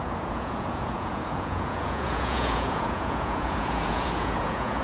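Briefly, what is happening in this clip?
Steady road traffic noise on a multi-lane highway, cars and tyres rushing past.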